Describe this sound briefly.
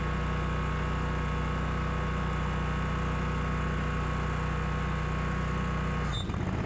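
Scag Tiger Cat zero-turn mower's engine running steadily while mowing with its 61-inch deck.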